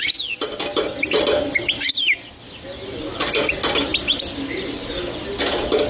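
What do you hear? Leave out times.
Young captive Algerian goldfinch singing.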